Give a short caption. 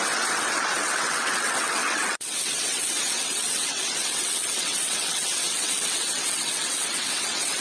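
Steady rush of water falling and cascading over rock ledges at a waterfall.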